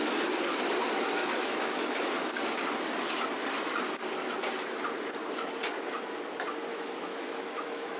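Railway passenger coaches rolling along a platform: a steady rumble of wheels on rail with irregular clicks and light ticks, slowly fading.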